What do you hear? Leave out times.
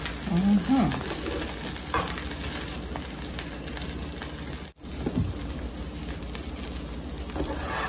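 Grilled cheese sandwich frying in oil in a nonstick pan: a steady soft sizzle.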